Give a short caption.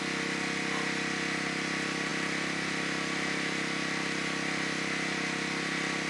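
A small engine running steadily at one speed, an even hum.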